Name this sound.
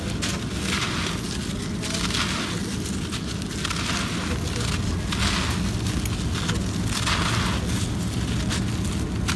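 dirt crumbling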